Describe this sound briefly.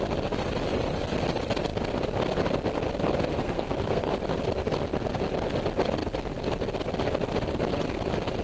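Honda Silver Wing scooter cruising steadily at highway speed: an even engine drone under a rush of wind and road noise, with no change in speed.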